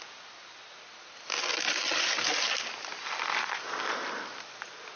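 Footsteps crunching on gravel: a stretch of crunching about one and a half seconds in, then a fainter stretch about a second later.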